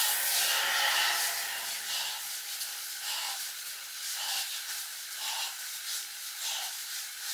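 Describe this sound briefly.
Hands scrunching mousse into wet hair, heard faintly.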